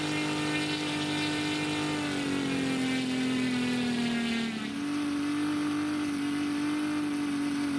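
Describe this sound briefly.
Saito FG-60R3 three-cylinder four-stroke petrol radial engine running on the ground with its propeller turning.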